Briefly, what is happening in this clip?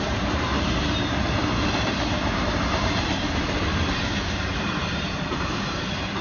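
Florida East Coast Railway intermodal freight cars rolling steadily past: a continuous, loud rumble of steel wheels on the rails.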